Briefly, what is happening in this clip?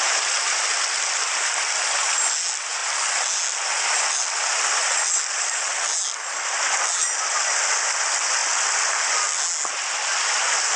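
Mountain stream rushing over a small cascade into a rock pool: a steady hiss of running water.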